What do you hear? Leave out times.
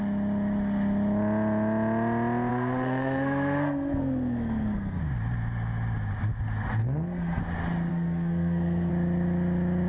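Car engine pulling hard up a winding hill.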